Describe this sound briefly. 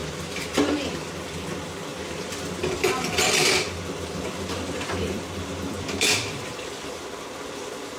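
Kitchen clatter.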